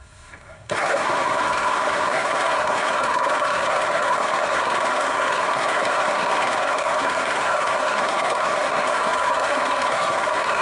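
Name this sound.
milling machine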